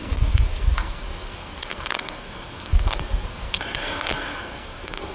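Metal lathe spindle with an ER32 collet chuck being turned slowly by hand against a dial test indicator, giving faint scattered clicks and a couple of short low rumbles.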